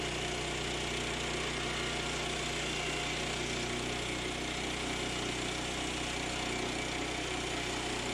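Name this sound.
sawmill engine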